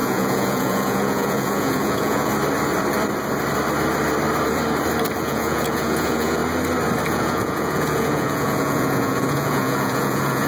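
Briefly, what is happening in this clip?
A motor vehicle's engine running steadily.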